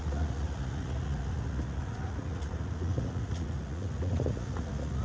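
Steady low rumble of wind on a phone microphone mixed with parking-lot traffic noise, with a few faint voices near the end.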